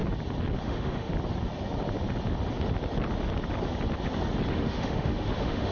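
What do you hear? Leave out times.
LHB passenger coaches running fast over the track, heard from an open door: a steady rush of wheel and rail noise with wind on the microphone.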